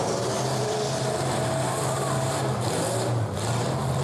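Engines of several full-size demolition derby cars running at once, a steady low drone with some revving over it.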